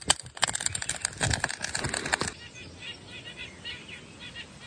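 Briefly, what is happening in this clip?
Small wood fire crackling and snapping in a folding stainless-steel twig stove (Bushbox LF) under a pot.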